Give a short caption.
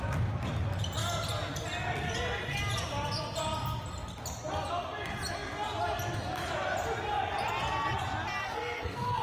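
Gymnasium crowd and players calling and shouting during a basketball game, with a basketball bouncing on the hardwood floor, all echoing in a large hall.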